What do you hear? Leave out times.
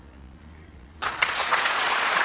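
A xiao, the Chinese end-blown bamboo flute, fades out on a last held note.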